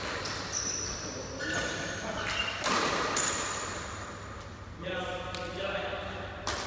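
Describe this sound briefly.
Badminton doubles rally.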